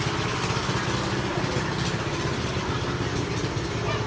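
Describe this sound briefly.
A small engine running steadily at idle: an even low hum with a fast pulse that does not change, over light background noise.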